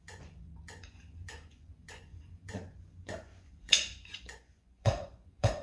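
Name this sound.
practice pad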